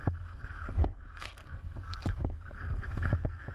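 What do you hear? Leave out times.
An 81-litre wave windsurf board planing fast over chop: water rushing and spraying off the hull under a low rumble of wind buffeting the microphone.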